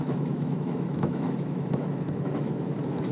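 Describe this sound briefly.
KiHa 54 diesel railcar running along the line, heard from inside the car.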